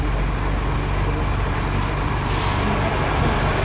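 Steady low hum and rumble inside a train carriage standing still, with a hiss building near the end.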